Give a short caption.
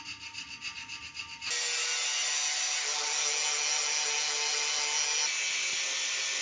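A hand file rasping back and forth across a steel knife blade clamped in a vise.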